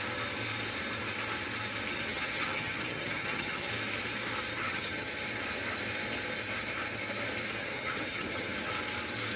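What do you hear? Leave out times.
Metal lathe running, turning a tamarind-wood log as the cutting tool shaves it down into the mortar of a mustard-oil ghani: a steady machine drone with a continuous cutting hiss.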